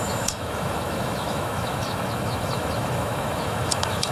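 Steady outdoor rushing noise with one sharp click about half a second in and two fainter clicks near the end.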